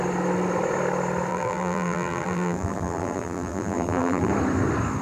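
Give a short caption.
Aircraft engines during a slow, low pass with gear down and flaps extended. The steady engine hum takes on a whooshing tone that sweeps down and back up as the plane goes by.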